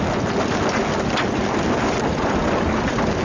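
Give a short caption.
A Beneteau Oceanis 45 sailing yacht's inboard diesel running steadily with a low hum while the boat is under way.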